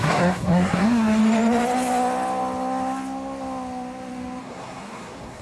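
Rally car engine at full throttle going past, its note climbing in quick steps in the first second, then held high and fading as the car pulls away.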